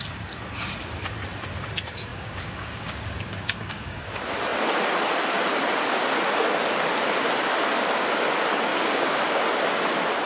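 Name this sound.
stream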